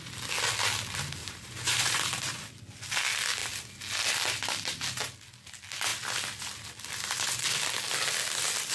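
Plastic bubble wrap crinkling and rustling in repeated bursts as it is pulled and unwrapped by hand from a small bottle.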